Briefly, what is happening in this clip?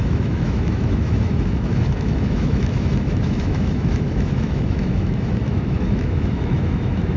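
Airliner cabin noise as the jet rolls along the runway.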